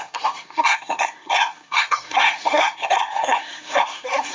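A toddler laughing in quick repeated bursts, loudest about halfway through.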